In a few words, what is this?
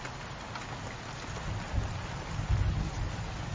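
rain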